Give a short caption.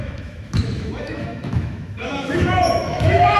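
A basketball being dribbled and bounced on a hardwood gym floor during a pickup game, each bounce echoing in the large hall, with players' voices and calls throughout.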